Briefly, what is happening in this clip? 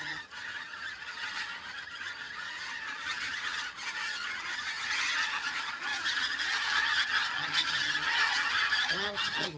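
A large flock of wild geese calling in flight, a dense chorus of honks that grows steadily louder as the flock comes in overhead.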